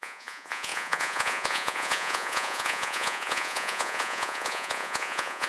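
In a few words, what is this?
audience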